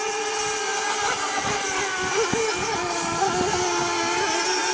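Engines of several radio-controlled model racing boats running at speed together, a steady layered whine that wavers slightly in pitch as the boats lap the course.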